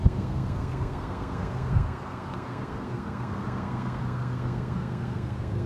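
Steady low hum of a running motor, with a sharp knock just after the start and a duller thump at about two seconds.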